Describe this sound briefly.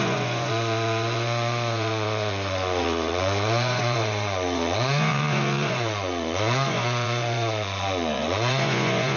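Small corded electric chainsaw cutting wood. The motor runs continuously, and its pitch dips and recovers again and again as the chain bogs down in the cut.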